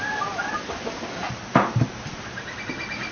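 Chickens clucking and calling, with two sharp knocks about halfway through and a quick run of repeated high notes near the end.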